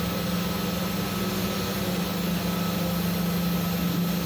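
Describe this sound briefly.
Mini 5-axis CNC machine running. Its spindle and stepper motors make a steady hum while the rotary chuck turns the wooden blank.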